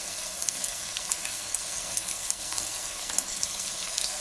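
Coated raw banana strips frying in hot oil in a small wok: a steady sizzle with scattered fine crackles.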